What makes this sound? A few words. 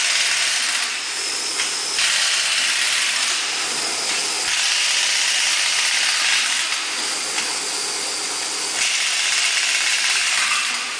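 impact wrench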